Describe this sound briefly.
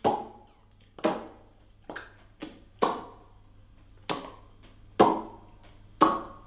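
About a dozen sharp pops in an irregular rhythm. Each has a short hollow ring, and the ring sits at a different pitch from one pop to the next.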